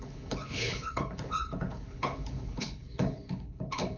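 A screwdriver clicking and scraping against the service stop screws of a shower valve as the stops are turned, a string of sharp irregular clicks and knocks, with a few short high squeaks and a brief hiss.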